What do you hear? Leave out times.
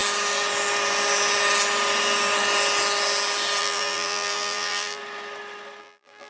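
Electric power tool running steadily on wood, a constant motor whine under the rasping noise of cutting.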